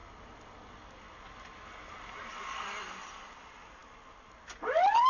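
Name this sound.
siren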